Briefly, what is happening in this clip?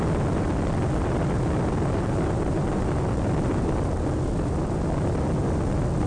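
Steady low rumble of Space Shuttle Atlantis's rocket exhaust during ascent, with the twin solid rocket boosters and three main engines firing as the vehicle nears maximum dynamic pressure.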